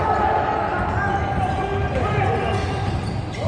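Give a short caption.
Basketball game on a hardwood court: the ball bouncing, with players and onlookers calling out, echoing in a large gym.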